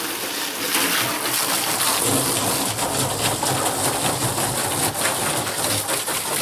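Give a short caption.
Garden-hose water stream splashing against a John Deere tractor's radiator and the underside of its raised hood, a steady spattering hiss.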